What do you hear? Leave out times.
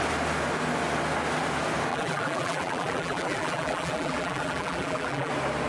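Tour boat's engine running steadily under a constant rush of wind and water.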